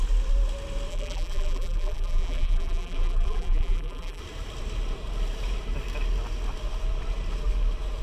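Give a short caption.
Electric dirt bike riding a dirt trail.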